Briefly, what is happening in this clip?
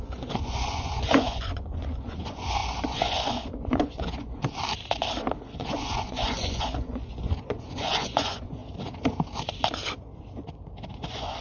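Sewer inspection camera's push cable being pulled back out of the pipe, scraping and rubbing in uneven pulls with scattered clicks.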